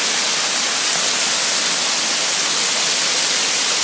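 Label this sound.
waterfall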